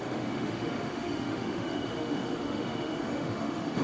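Steady machine or ventilation hum with a faint high whine in it, louder for a moment near the end.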